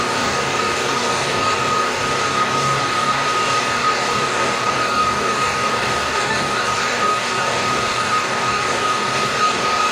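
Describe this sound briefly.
Milling machine running with an insert face mill cutting across an aluminum block: a steady high whine over even cutting noise.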